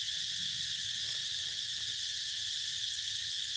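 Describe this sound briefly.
Steady insect chorus.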